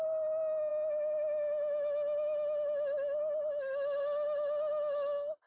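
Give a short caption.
A woman's voice singing long, unaccompanied notes with vibrato.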